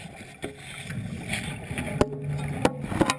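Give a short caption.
Underwater sound of a diver's breathing.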